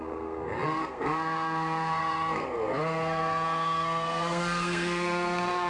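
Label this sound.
RC car engine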